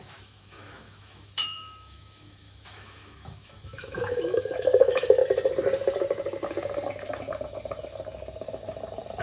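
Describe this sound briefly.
Nitro draught stout poured from a widget can held upside down into a pint glass.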